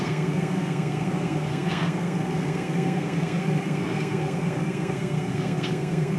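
Steady low machine hum, with a few brief soft noises over it, the loudest just after the start.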